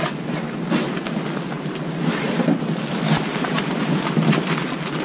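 Scattered soft scuffs and knocks over a steady hiss: a climber's shoes and body moving on crash pads and rock while settling into a sit start on a boulder.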